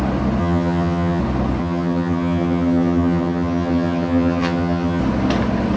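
JCB 3DX backhoe loader's four-cylinder diesel engine running steadily as the machine works its backhoe arm through mud, with a couple of brief faint clicks about four and a half and five and a half seconds in.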